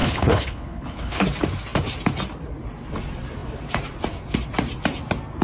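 A cat's paws and claws tapping and scratching on a cardboard scratcher pad: irregular sharp clicks and scratches, a louder thump about half a second in.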